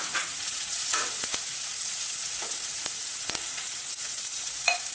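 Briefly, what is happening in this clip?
Chopped spinach sizzling steadily as it fries in a hot tempering of cumin, asafoetida, ginger, green chilli and garlic in a metal kadhai. A steel ladle stirs it.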